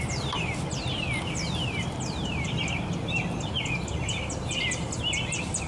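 Wild birds singing: a series of falling high whistled notes, then a fast run of short high chirps near the end, over a steady low background hum. A faint click about half a second in.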